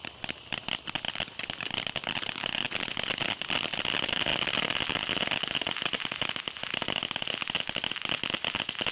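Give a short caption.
A "Loud and Clear" cylinder fountain firework spraying sparks, with a steady hiss under dense crackling.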